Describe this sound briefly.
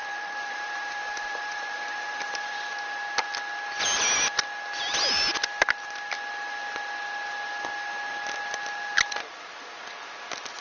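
Scattered clicks, taps and scrapes of metal guitar tuning machines being handled and fitted into a wooden headstock, over a steady hiss.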